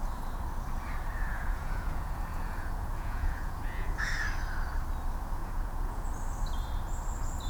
Plymouth, UK - By estuary, Kinterbury Creek